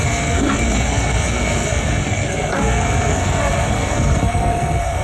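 MBTA Green Line light-rail car under its overhead wire: a steady hum, with two sharp snaps about two seconds apart.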